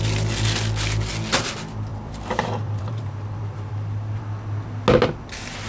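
Plastic bag crinkling as it is twisted and tied shut, then a sharp knock about five seconds in as a plastic bowl is set down, followed by rustling of callaloo leaves being handled.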